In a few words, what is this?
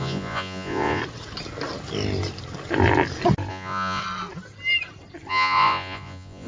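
pig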